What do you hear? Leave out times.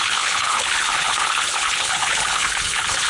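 Breaded mozzarella sticks deep-frying in hot oil.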